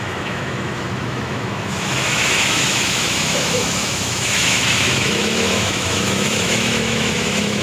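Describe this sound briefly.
Hot oil sizzling in a wok as batter is drizzled in to fry kremesan crumbs.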